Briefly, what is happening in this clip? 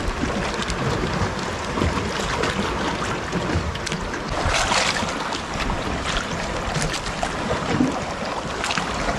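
Wind buffeting the microphone and waves lapping against the hull of a small outrigger boat on choppy sea.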